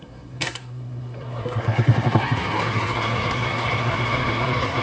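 Domestic electric sewing machine stitching through layered cotton and muslin: it speeds up over the first couple of seconds, then runs at a steady pace. A single click near the start.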